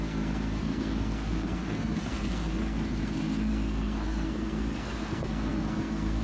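A boat motor running at a steady cruising speed, with wind rumbling on the microphone.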